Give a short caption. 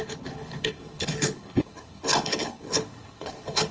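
Flat-head screwdriver scraping and knocking against a tight metal fixing ring on a basin faucet, working to turn it loose: irregular scrapes and clicks.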